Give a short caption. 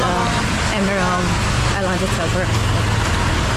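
Street ambience: a steady low rumble of road traffic, with brief snatches of people talking in the background.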